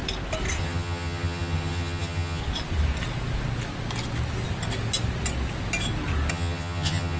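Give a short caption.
Metal spoons clinking and scraping against plates as two people eat, in scattered, irregular taps, over a steady low rumble.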